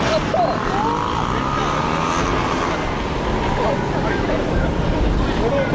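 Honda NSR250R two-stroke motorcycle engine revving up and down as it is ridden hard through tight cone turns, the revs rising and falling repeatedly.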